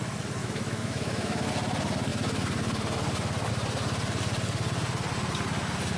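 A small engine or motor running with a steady low throb that grows louder about a second in.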